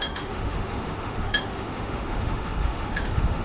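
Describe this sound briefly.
Paintbrushes clinking against a glass tumbler of water as they are dropped in one by one: several short, bright clinks with a brief ring, two of them coming in quick pairs.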